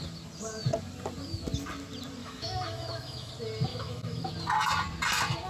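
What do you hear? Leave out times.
Chickens clucking, with small birds chirping high and faint throughout. Water and wet glutinous rice are handled in a plastic basin: a few light knocks.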